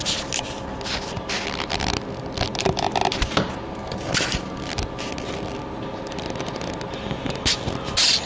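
Scraping, rustling and irregular sharp clicks of a DC wattmeter's leads and plastic power plugs being handled and connected, the loudest scrape near the end.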